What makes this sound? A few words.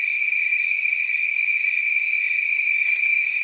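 crickets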